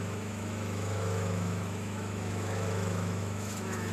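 Electric motor of a semi-automatic hydraulic double-die paper plate making machine running with a steady hum. A few light clicks come near the end.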